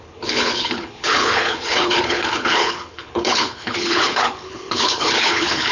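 A metal spoon scraping and stirring through thick curry in a metal pot, in repeated strokes of about one a second.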